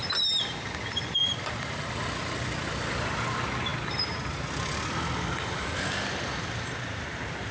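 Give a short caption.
City street traffic: cars and vans passing with a steady rumble that swells as vehicles go by.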